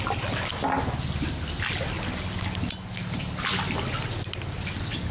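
Oar strokes from a small wooden rowboat, splashing and trickling in the river water about once every second or so, with two sharp knocks. A low steady hum runs underneath.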